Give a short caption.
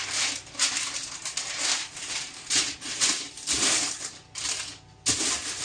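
Bain-marie heating on the hob: the water in the pot under a glass bowl of chocolate gives off irregular crackling and ticking. It is dense.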